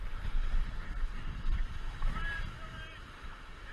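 Whitewater rapids rushing and splashing around an inflatable raft, with heavy buffeting of water and wind on the microphone.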